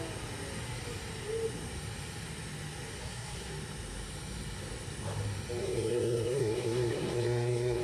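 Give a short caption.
TIG welding on a pipe turned by a rollout welding positioner: a steady low hum and hiss.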